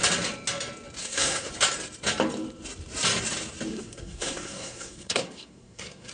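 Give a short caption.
Lit charcoal poured into metal charcoal trays.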